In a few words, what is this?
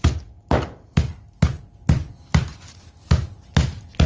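hammer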